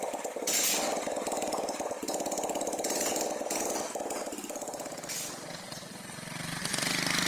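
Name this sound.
small engine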